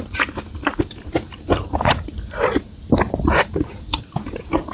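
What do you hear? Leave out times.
A person chewing and crunching mouthfuls of sea squirt bibimbap close to the microphone, with wet clicks throughout and a few louder crisp bites.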